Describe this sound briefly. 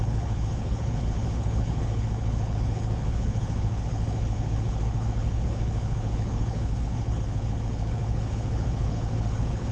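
Piper PA-28's single piston engine and propeller droning steadily inside the cockpit, heard with the airflow around the cabin, as the plane descends toward the runway.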